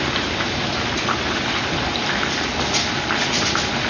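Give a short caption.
Chicken thighs frying in oil in a skillet, a steady sizzle, with a few sharp clicks of bowls and utensils being handled.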